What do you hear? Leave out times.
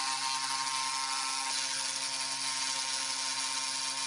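Eleksmill desktop CNC router's spindle motor running at a steady whir with a constant hum, as a 2 mm end mill slowly cuts a 1.2 mm aluminium sheet.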